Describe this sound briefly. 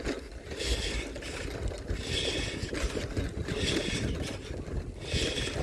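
Bicycle tyres rolling over the wooden planks of a bridge deck, a continuous rumbling clatter.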